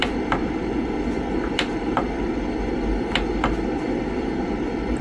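Push buttons on a Takeuchi TB215 mini excavator's control panel pressed one after another, each press giving a pair of small clicks, four presses about a second and a half apart. It is a key test after the keys were replaced, and they respond without fault. A steady low hum runs underneath.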